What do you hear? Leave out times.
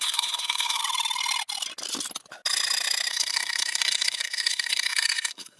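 Hacksaw cutting 1/8 in metal plate clamped in a bench vise: continuous back-and-forth rasping strokes with high ringing tones from the blade and plate that shift in pitch, broken by several brief gaps.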